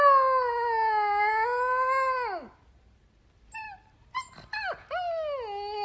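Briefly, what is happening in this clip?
Husky-type puppy howling: two long howls, each dipping in pitch.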